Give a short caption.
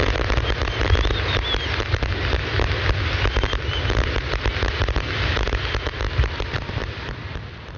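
Aerial fireworks display: a dense, continuous barrage of shells bursting with bangs and crackles over a deep rumble.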